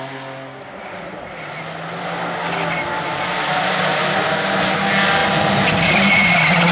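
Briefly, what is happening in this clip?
Rally cars at full throttle passing on a special stage, engines revving hard through the gears. Each run of rising pitch breaks off and drops as the next gear goes in, several times over, as one car after another goes by.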